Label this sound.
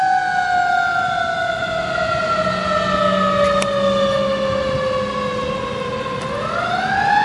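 siren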